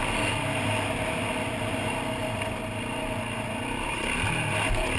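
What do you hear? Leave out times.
Yamaha WR450F dirt bike's four-stroke single-cylinder engine running as the bike is ridden along a dirt trail, rising and falling with the throttle.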